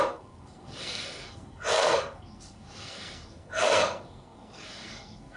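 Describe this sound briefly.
A woman breathing forcefully in time with a repeated exercise movement: a soft inhale.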